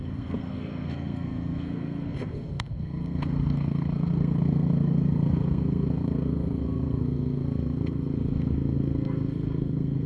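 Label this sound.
vehicle engine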